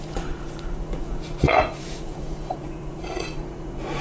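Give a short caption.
Ceramic clinks and knocks as the glazed lid goes back onto a clay pot and a china plate is lifted off a terracotta bowl.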